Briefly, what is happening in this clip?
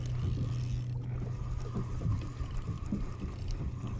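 A spinning reel being cranked steadily to reel in a hooked fish, over a steady low hum, with wind buffeting the microphone in irregular low thumps.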